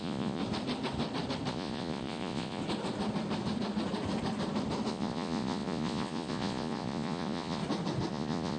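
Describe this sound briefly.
Steam-hauled train heard from an open carriage window: the steady rumble and rapid clatter of the train on the move.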